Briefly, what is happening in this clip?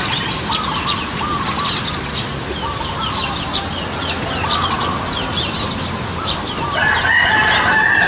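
Domestic chickens clucking.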